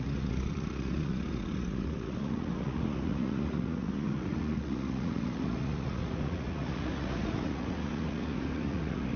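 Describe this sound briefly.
Honda Beat scooter's small single-cylinder engine running as the scooter rides through traffic. Its pitch falls and rises a couple of times as it slows and speeds up, over steady road and wind noise.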